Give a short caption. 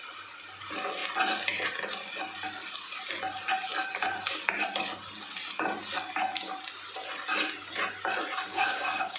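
Wooden spatula stirring and scraping diced onions around a stone-coated nonstick pot in irregular strokes, over a light sizzle of the onions sautéing in oil on their way to light golden brown.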